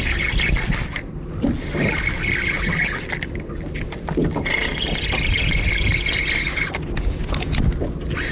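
A fishing reel whirring in four stretches of a second or two each as a hooked fish is played on the line, with a few knocks against the boat.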